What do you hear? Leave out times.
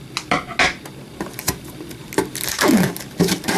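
Plastic shrink wrap being torn and crinkled off a metal trading-card tin, with many sharp clicks and taps as the tin is handled.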